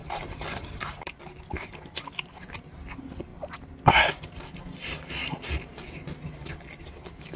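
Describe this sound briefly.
Eating by hand from a stainless-steel plate: chewing and mouth noises, with small clicks and taps of fingers and food against the plate.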